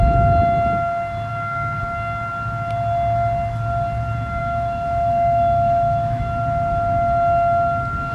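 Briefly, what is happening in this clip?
Federal Signal 2001-SRN outdoor warning siren sounding its steady alert tone: one held pitch, swelling and fading gently in loudness.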